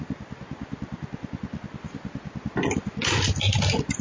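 Typing on a computer keyboard: a quick run of keystrokes beginning just under three seconds in, after a near-silent start.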